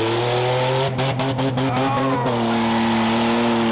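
Rough truck pickup's engine revving hard on a dirt track: the pitch climbs steadily, drops abruptly about two and a half seconds in as it shifts, then holds at high revs.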